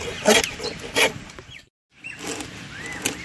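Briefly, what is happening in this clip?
Chickens clucking.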